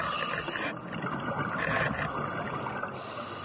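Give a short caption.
Scuba diver breathing through a regulator underwater.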